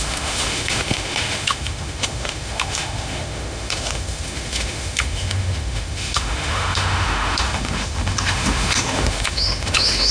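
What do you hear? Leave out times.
Sharp scrapes and taps as the charred skin is worked off a fire-roasted chicken held on a stick. A small bird chirps in quick runs of short rising notes several times.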